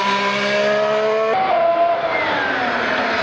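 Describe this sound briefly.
A Sauber C34 Formula 1 car's Ferrari 059/4 1.6-litre V6 turbo engine running on track at high revs. Its note falls and climbs again as the car slows and accelerates.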